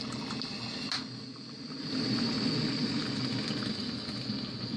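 Breville hot water dispenser pouring a stream of hot water into a ceramic mug: a steady pouring sound with a thin high whine. One sharp click about a second in.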